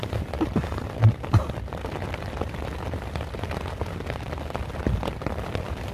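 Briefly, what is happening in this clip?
Steady rain pattering on a surface.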